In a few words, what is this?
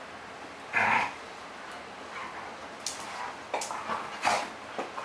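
dog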